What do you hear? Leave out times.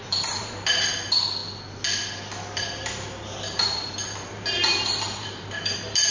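Metal spoon clinking and scraping against a ceramic bowl as chopped cabbage is knocked out into a pan.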